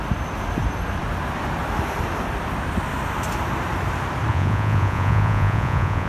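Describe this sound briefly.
Street traffic: cars passing on the road.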